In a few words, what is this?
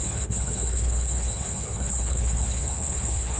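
insects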